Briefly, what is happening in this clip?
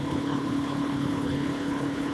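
Oliver 1950 tractor's Detroit Diesel two-stroke engine running at a steady speed, growing gradually louder as the tractor draws near.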